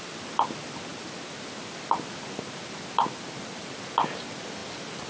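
Four sharp computer mouse clicks spaced a second or so apart, with a few fainter ticks near the end.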